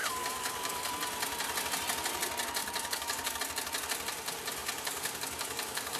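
9366HM heavy-duty long-arm zigzag sail-maker sewing machine stitching steadily, its needle making a rapid, even clatter as it feeds through the fabric.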